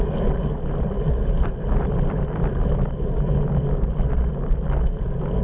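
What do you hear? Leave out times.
Wind rushing over the microphone of a front-mounted Cycliq Fly12 camera-light and road rumble from a moving bicycle, steady and deep, with scattered short knocks and rattles.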